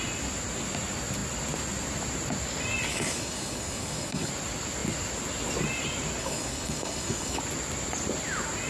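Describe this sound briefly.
Steady high-pitched insect drone of the forest, with short chirps now and then and scattered sharp clicks.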